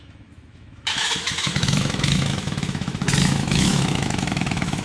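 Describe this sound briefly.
A few sharp tool clicks.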